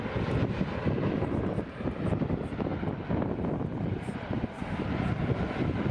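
Basaltic lava fountain at an eruptive fissure heard at close range: a continuous, loud rushing noise of gas jetting out with the spray of lava, rising and falling unevenly.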